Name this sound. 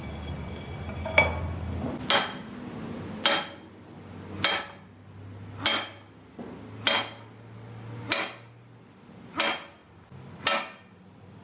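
hammer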